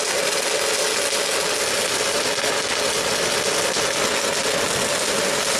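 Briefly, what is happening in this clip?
Stick-welding (MMA) arc from a Kazaki MMA 200KZ inverter welder at 120 amps with a 2.6 mm electrode.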